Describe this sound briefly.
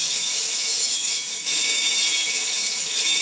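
Rotary grinder with a slow-speed E-type latch handpiece running under load, porting a chainsaw cylinder: a steady high whine that wavers a little as the bit bites.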